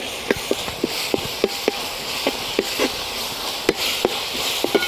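A perforated metal ladle stirring shallots frying in oil in a metal pot, knocking and scraping against the pot many times over a steady sizzle. Some of the knocks ring briefly.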